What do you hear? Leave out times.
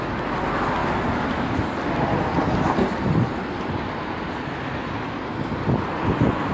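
Road traffic on a street: cars passing, a steady rush of engine and tyre noise.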